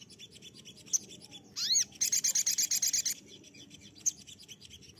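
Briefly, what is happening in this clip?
Olive-backed sunbird (sogon) singing.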